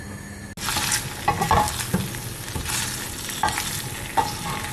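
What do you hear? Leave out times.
Diced pancetta sizzling in an aluminium frying pan while a wooden spoon stirs it, with a few knocks of the spoon against the pan.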